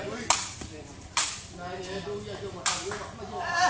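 Sepak takraw ball being kicked during a rally: three sharp, clean smacks, the second about a second after the first and the third about a second and a half later.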